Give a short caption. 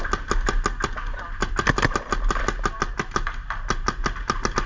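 Paintball marker firing in rapid strings of sharp pops.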